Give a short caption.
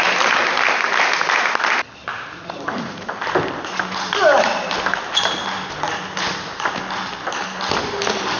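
Table tennis rallies: the celluloid-type ball clicking off the rubber bats and the table in quick succession, with voices calling out in between strokes.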